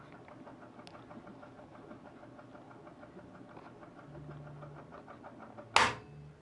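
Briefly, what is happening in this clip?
Darkroom enlarger exposure timing.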